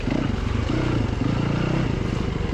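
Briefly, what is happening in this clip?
Dirt bike engine running under a varying throttle while the bike is ridden, its note rising and falling.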